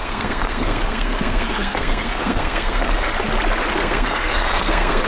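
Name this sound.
stream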